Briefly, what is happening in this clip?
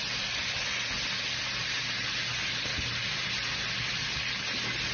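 Pork chops frying in hot oil in a cast-iron skillet.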